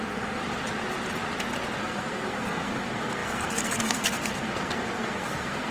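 Scissors cutting paper, a few quick snips about halfway through, over steady background noise.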